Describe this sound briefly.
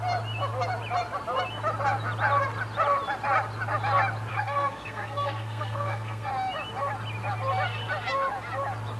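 A busy outdoor chorus of many birds calling at once, short overlapping yelping calls with no pause, over a steady low hum.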